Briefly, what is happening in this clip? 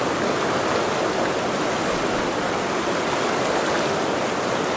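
The Ursul, a fast mountain river, rushing steadily with an even, unbroken water noise.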